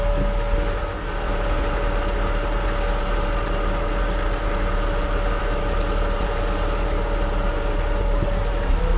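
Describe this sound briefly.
Merlo 42.7 140 TurboFarmer telehandler's diesel engine idling steadily with a steady whine, heard inside the cab with the door open.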